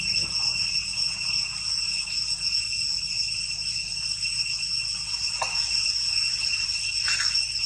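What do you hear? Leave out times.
A steady, high-pitched insect chorus in forest undergrowth: several shrill tones held without a break, with faint rustles and ticks scattered through it.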